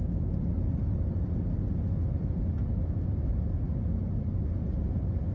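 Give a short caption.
Airbus A320-family airliner's jet engines and airflow heard from inside the cabin as the aircraft rolls along the runway: a steady, loud low rumble with a faint whine over it.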